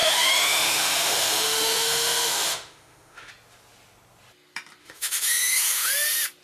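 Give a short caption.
Cordless drill/driver backing out the screws that hold the amplifier plate into the subwoofer's rear panel.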